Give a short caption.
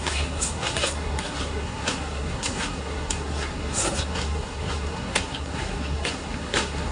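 Close-up eating sounds.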